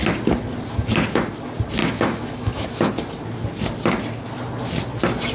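Kitchen knife chopping down through watermelon rind and striking a plastic cutting board: about ten sharp knocks at an uneven pace, the first few in quick pairs, the last about five seconds in.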